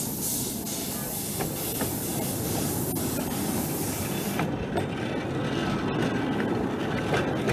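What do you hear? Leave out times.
Small 10¼ in gauge steam train pulling away.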